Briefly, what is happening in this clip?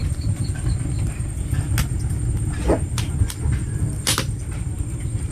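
Wood fire burning in an open hearth under a dosa pan: a steady low rumble of flames with scattered sharp crackles from the burning wood.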